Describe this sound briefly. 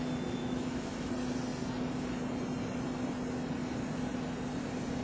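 Steady drone of a cruise ship's interior machinery and ventilation, with an unchanging low hum.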